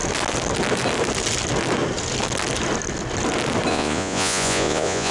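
A car running off the road and ploughing through snow and brush on the roadside: loud, continuous rough rumbling and scraping, broken by many knocks and thuds as the body and underside hit the ground and debris.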